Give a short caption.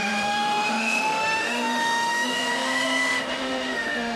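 A race car's engine heard from inside the cockpit under hard acceleration.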